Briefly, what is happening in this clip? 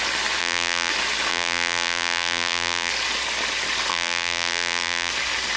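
Chicken wings and thighs deep-frying in hot oil in a wok: a steady sizzle and bubbling from raw pieces just added to the oil.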